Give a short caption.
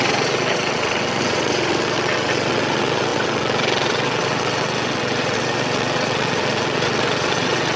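Engine of a 1970 Sears Suburban 12 garden tractor running steadily while the tractor drives and works its front loader in wet snow.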